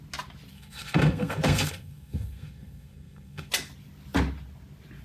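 Hard plastic graded card slabs being handled and set down: a pair of thunks about a second in, the second the loudest, then a light click and another thunk.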